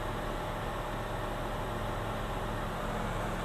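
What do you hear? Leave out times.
Engine and propeller of a single-engine light aircraft, droning steadily from inside the cockpit in cruise flight. The engine note holds one low pitch throughout.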